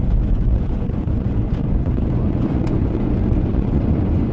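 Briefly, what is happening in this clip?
Boeing 737-800 landing, heard from inside the cabin over the wing.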